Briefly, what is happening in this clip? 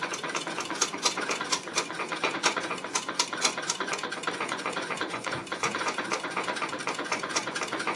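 Thick chocolate custard being stirred in a stainless steel saucepan, the utensil clicking and scraping against the pan in a quick, irregular run of small taps.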